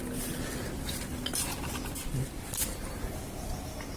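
Dry roti being torn and broken by hand: faint crackling and snapping, with a short dull thump and then a single sharp snap a little past two seconds in.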